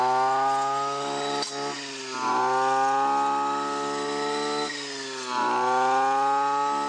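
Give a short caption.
Brush cutter engine running at high revs while its disc blade mows through dense green growth.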